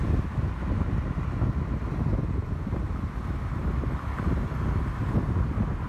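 Airbus A320neo jet flying overhead, its CFM LEAP-1A turbofans making a steady rumbling roar, with wind buffeting the microphone.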